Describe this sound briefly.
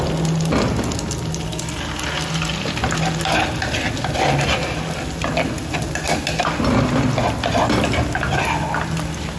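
Akara bean fritters deep-frying in a pan of hot oil, the oil sizzling and crackling steadily.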